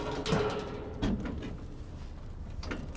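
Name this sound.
power drill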